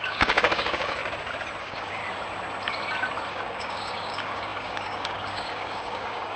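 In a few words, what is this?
birds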